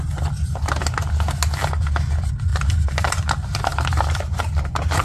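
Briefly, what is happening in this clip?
Paper crinkling and rustling as a pleated sheet of origami paper is folded and creased by hand.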